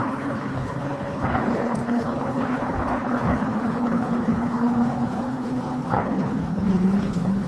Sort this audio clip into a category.
Sound effects > Vehicles